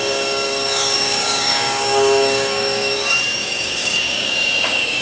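Tablesaw ripping a board: the spinning blade's steady high whine with louder cutting noise from about a second in until a little past three seconds, when the strip is through and the blade runs free. Near the end the whine starts to drop in pitch.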